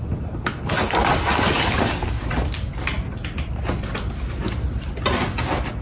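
A knife blade slitting packing tape on a cardboard box: faint, scattered scraping and cardboard rustling with a few light taps, the loudest about a second in.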